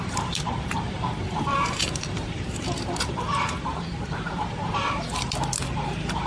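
Chickens clucking in short repeated calls, with a few sharp clicks and splashes from prawns being handled in a steel bowl of water, over a steady low hum.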